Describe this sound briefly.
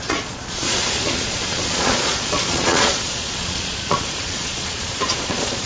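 Sliced vegetables sizzling hard on a hot barbecue grill.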